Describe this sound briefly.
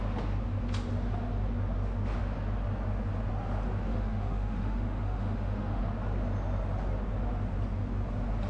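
A steady low machine hum.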